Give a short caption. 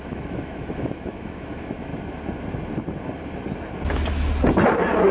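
Chevrolet Silverado pickup idling, heard from inside the cab, under a steady hiss.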